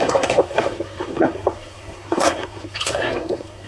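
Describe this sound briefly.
Rice paper wrapper dipped into a glass bowl of warm water: faint splashing and dripping, with a few light clicks and rustles as the sheet is handled.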